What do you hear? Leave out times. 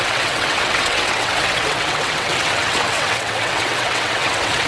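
Shallow creek running over a rocky bed, a steady rush of water breaking through small riffles.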